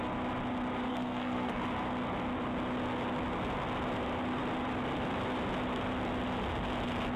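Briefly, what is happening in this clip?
Evinrude outboard motor on a speedboat running steadily at speed while towing, mixed with rushing water from the wake and wind on the microphone.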